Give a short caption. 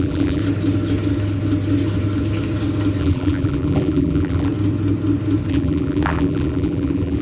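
A steady low mechanical hum from a kitchen appliance runs throughout, with a few faint light clicks.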